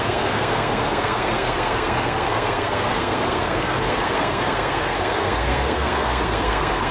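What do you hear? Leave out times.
Fast, shallow river rushing steadily over rocks.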